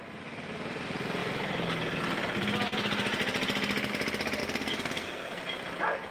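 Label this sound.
dog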